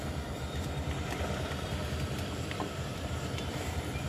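Steady low rumble of outdoor street background noise, with a few faint clicks.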